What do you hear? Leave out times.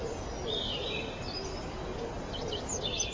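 Woodland birds calling: varied high chirps and whistled glides over a steady low repeated hooting note, with a soft outdoor hiss.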